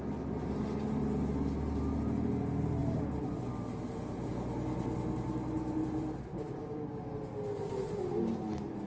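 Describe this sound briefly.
Cummins ISL inline-six diesel engine of a New Flyer D40LF transit bus heard from inside the passenger cabin while the bus is under way.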